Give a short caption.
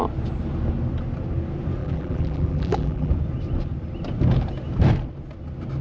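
Cabin noise of a small car driving slowly over a rough dirt track: a steady low rumble with frequent knocks and rattles as the wheels go over bumps, and a few sharper thumps.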